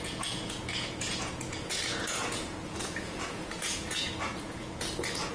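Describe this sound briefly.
Irregular light clicks and clinks of small hard objects being handled.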